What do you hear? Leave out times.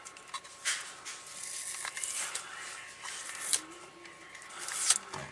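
Small screwdriver tip picking and scratching at the sticker and plastic back of a Baofeng UV-5R handheld radio: a run of light clicks with a few short scraping passes.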